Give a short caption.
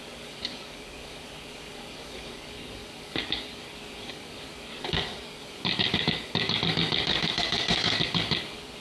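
Handling of a handheld pH meter and a plastic measuring cup: a few scattered light clicks and taps.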